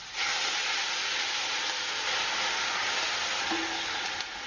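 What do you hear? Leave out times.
Sliced onions and dried chilies sizzling in hot olive oil in a cast-iron pan, stirred with a wooden spatula.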